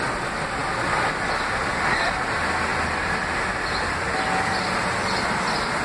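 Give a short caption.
Steady city street background noise with the hum of traffic.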